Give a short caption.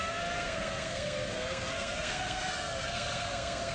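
FPV quadcopter's motors and propellers whining, the pitch wavering up and down with throttle, heard from the drone's onboard camera.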